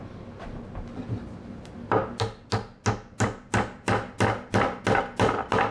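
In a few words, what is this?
hammer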